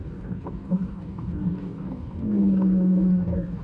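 Water trickling and gurgling along a shallow channel, with small drip-like clicks, over a steady low hum that swells into a sustained droning tone about two and a half seconds in.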